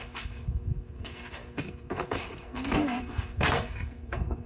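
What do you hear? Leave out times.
Irregular clicks, knocks and clatter of a metal pole being worked into the plastic clips on the back of a plastic pirate-ship prop panel.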